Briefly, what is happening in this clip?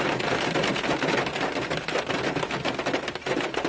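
Rain falling on a car's roof and windshield, heard from inside the car: a dense, uneven spatter of countless drop impacts.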